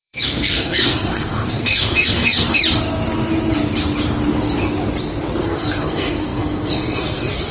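Small birds chirping: a quick run of four loud, falling chirps about one and a half seconds in, then single arched chirps roughly once a second. A faint steady low hum runs underneath.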